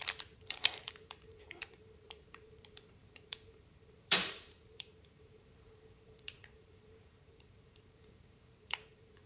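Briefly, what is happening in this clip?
Salad dressing squeezed from a plastic piping bag onto bread dough.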